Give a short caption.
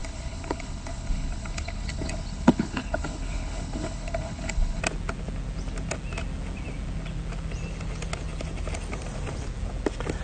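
Scattered small clicks and taps of hands handling ATV battery cables and terminal hardware.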